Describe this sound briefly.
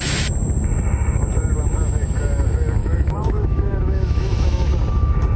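Helicopter rotor thudding in a steady, pulsing low rumble, with voices over it.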